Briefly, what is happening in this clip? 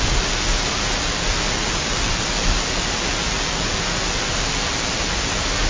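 Steady hiss of recording static, strongest in the high frequencies, with a few brief faint thumps.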